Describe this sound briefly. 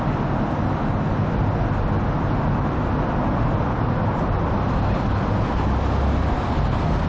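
Steady city traffic noise.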